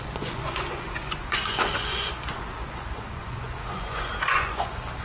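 Light plastic clicks and handling noise as a snorkel tube is fitted onto the top of a full-face snorkel mask, with the sharpest click near the end.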